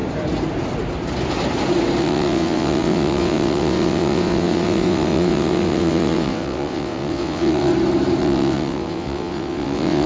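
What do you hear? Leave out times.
Richpeace high-speed multi-head mixed chenille embroidery machine sewing.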